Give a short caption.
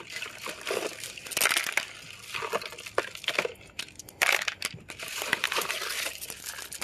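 Freshly tumbled, polished stones clicking and clattering against each other in a plastic colander, with water splashing and sloshing over them as they are rinsed. The clicks come irregularly throughout, some sharper and louder than others.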